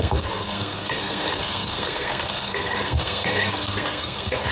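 Chopped onion sizzling in a steady hiss as it is scraped into a hot frying pan, with a few dull knocks of the wooden cutting board and spatula against the pan, the loudest about a third of a second and three seconds in.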